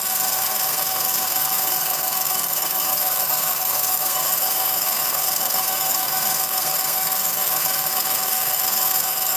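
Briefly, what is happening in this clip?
Home-movie film projector running: a steady mechanical whir with a high hiss and a few fixed whining tones.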